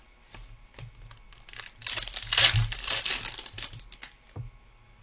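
A trading card pack's shiny foil wrapper being torn open and crinkled by hand. The crinkling is loudest for about a second and a half in the middle, with light clicks from the cards being handled around it.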